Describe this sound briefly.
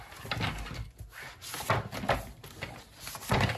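Paper rustling and pages turning as a disc-bound notebook and loose printed sheets are handled, with irregular soft clicks and taps all through.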